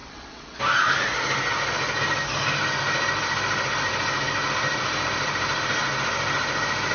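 Starter cranking a 408 cubic-inch LS stroker V8 on an engine dyno, beginning about a second in and running steadily with a high whine for about seven seconds without the engine catching. The builder puts this down to a startup tune that is different with this intake.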